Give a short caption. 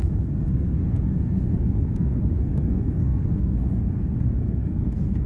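Airbus A330-200 cabin noise on final approach, heard from a window seat inside the cabin: a steady low rumble of the engines and the air rushing past the fuselage.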